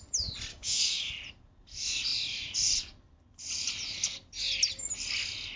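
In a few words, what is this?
starling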